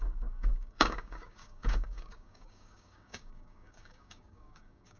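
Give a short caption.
Scattered knocks and clicks of things being handled on a desk.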